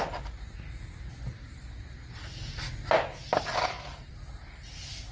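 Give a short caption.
Large kitchen knife cutting young green jackfruit on a wooden chopping board.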